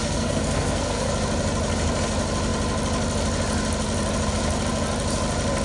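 Engine-driven concrete mixer running steadily, with an even, rapid pulsing.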